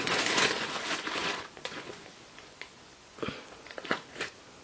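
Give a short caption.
A plastic bag of baby carrots crinkling as it is handled, in two bouts.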